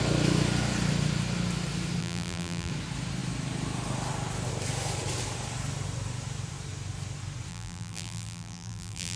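Low steady rumble that slowly fades toward the end, with a few faint brief rustles in the second half.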